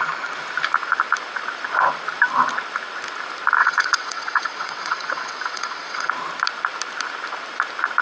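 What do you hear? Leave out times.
Underwater ambience picked up by an action camera in its waterproof housing: a steady muffled hiss with many scattered crackling clicks.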